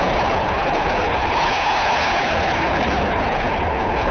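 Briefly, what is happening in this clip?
Passenger train approaching and passing at speed on an electrified main line.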